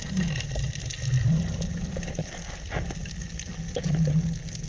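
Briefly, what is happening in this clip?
Underwater sound as picked up by a camera on a spearfishing dive: a low, wavering water rumble with scattered sharp clicks.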